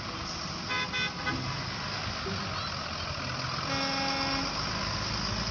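School buses driving past on a wet road: diesel engines running with tyre hiss on the wet pavement, and a horn toot lasting under a second about four seconds in.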